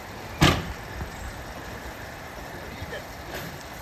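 Panel van's driver door slammed shut once from inside, a single sharp metallic thud about half a second in.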